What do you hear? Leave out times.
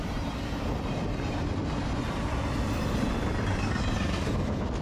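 Empty intermodal well cars of a freight train rolling past close by: a steady, loud rumble of steel wheels on the rails.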